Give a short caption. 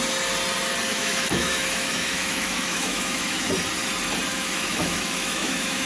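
iRobot Roomba 976 robot vacuum running steadily as it edge-cleans, with four soft knocks spread through the run.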